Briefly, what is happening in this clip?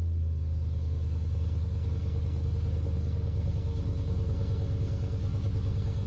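Nissan Y62 Patrol's 5.6-litre V8 cold-starting through a Pacemaker exhaust with only a centre muffler and the secondary cats deleted.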